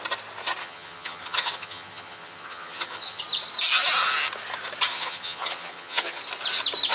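Small clicks and handling noises as a zip tie is fitted around a boost hose at its gauge fitting, with one short loud rasp about three and a half seconds in. Runs of short high chirps come from the background.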